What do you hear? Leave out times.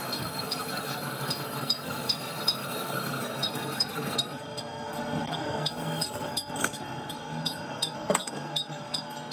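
Metalworking machinery running steadily.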